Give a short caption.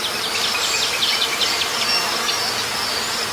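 A graphite pencil scratching on paper in short shading strokes, in several bursts, over a steady high-pitched pulsing trill.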